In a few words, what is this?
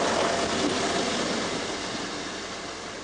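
train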